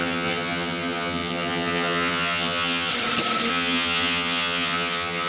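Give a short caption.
Electric drive motors of a 24-volt Power Wheels ride-on toy Jeep whining steadily, with its hard plastic wheels rolling noisily on asphalt.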